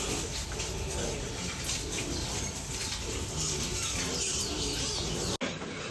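A pen full of piglets grunting, with birds chirping. The sound breaks off abruptly near the end.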